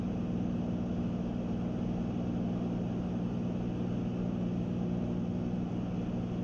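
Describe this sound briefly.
The twin piston engines of a Cessna 310Q running steadily in flight, heard inside the cabin as an even drone with a few low steady tones.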